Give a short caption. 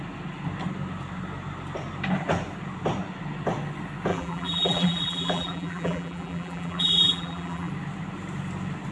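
JCB backhoe loader's diesel engine running steadily under load while its backhoe bucket digs soil, with scattered knocks and clanks from the working bucket.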